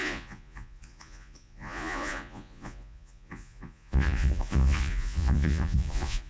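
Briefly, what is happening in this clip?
23 Zero pull-out awning being unrolled by hand.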